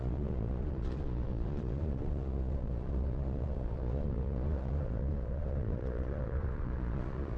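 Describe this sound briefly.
Steady wind buffeting on the microphone of a bicycle-mounted camera during a downhill ride, a dense low rumble with road noise mixed in.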